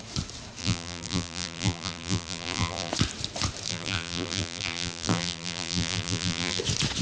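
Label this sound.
foot massage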